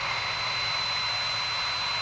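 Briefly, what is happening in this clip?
Boeing 767-300's twin jet engines at taxi power, a steady loud whine with a high tone over a rushing noise, as the airliner taxis close by after landing.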